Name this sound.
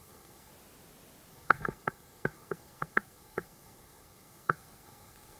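bicycle rattle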